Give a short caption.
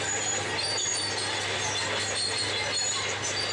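Caterpillar D6 crawler dozer working: its diesel engine runs steadily under load while the steel tracks clank and squeal in short, high-pitched bursts, over and over.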